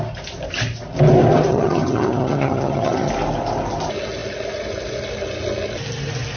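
Water running steadily from a wall tap into a plastic basin, with hands sloshing clothes in a basin of soapy water.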